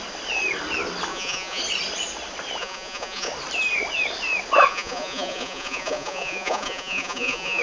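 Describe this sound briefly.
Many small birds chirping busily and continuously, in quick short chirps, with a few brief sharp clicks in between.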